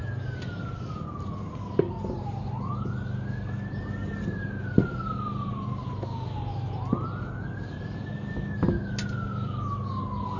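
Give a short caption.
Emergency vehicle siren wailing.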